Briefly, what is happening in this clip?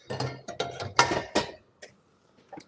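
Metal pots and pans clanking and clinking as they are moved on a gas stovetop: a few sharp knocks.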